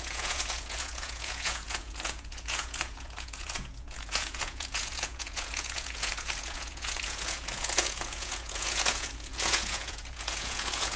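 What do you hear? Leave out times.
Clear plastic packaging crinkling and rustling as hands unroll a long plastic sleeve of small zip bags filled with diamond-painting drills and handle the bags.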